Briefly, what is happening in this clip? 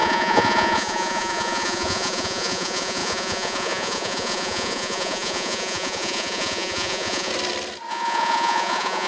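Homemade firewood processing machine running: its motor hums at a steady pitch that sags and recovers as it takes load while cutting and splitting logs.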